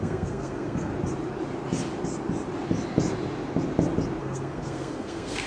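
Marker pen drawing on a whiteboard: a run of short, irregular scratching strokes.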